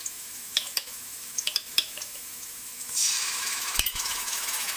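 Chopped onion crackling softly in oil in a wok, with light pops and ticks; about three seconds in, the sizzle jumps to a steady loud hiss as ginger-garlic paste goes into the hot oil, with a couple of knocks against the pan.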